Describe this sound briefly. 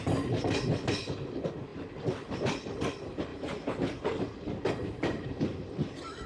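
Passenger coach wheels clattering over the track as the express runs along, heard close up through an open coach doorway over a steady rumble.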